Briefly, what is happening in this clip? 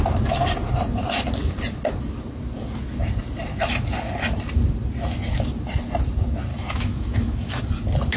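Scattered small clicks and rubbing of a plastic cover being handled and pressed back onto a car radiator fan resistor housing.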